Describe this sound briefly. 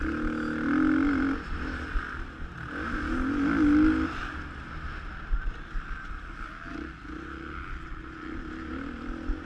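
Off-road motorcycle engine, recorded on board, revving up and falling back again and again as the throttle is opened and shut over a bumpy dirt track.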